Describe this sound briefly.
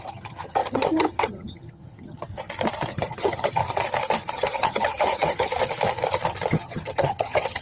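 Gravel and paydirt rattling in a plastic gold pan of water as the pan is shaken and swirled.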